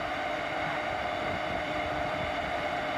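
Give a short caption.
JR East E231-series electric train running, with the steady rolling noise of wheels on rail and the tones of its Hitachi two-level IGBT VVVF inverter and traction motors.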